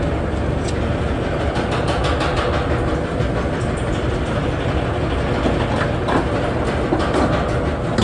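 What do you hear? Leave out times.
A few sharp metal knocks and clinks as parts and tools are fitted at the front strut and hub in the wheel well.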